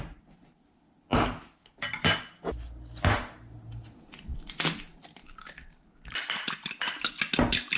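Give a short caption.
A fork beating an egg in a ceramic bowl.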